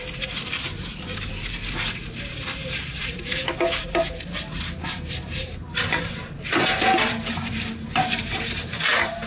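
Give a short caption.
Paintbrush scrubbing a scooter's metal CVT cover over a steel basin of gasoline, with scattered clicks and knocks of the brush and part against the basin.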